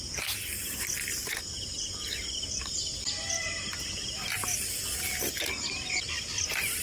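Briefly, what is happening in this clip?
Steady, high-pitched insect chorus of crickets, with a few short bird chirps.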